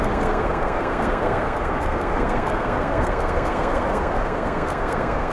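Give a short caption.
Steady rushing noise of a flowing river.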